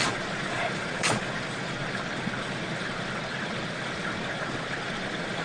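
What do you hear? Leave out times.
Sharp knocks of a hatchet blade striking wood as kindling is split.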